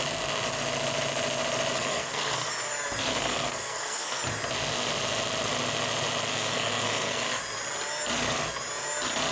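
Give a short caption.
Electric hand mixer running with its twin beaters in thick cake batter: a steady motor whine that wavers as the beaters drag through the batter.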